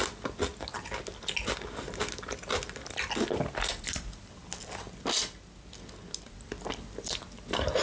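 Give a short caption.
Close-miked mouth sounds of eating chicken shawarma and french fries.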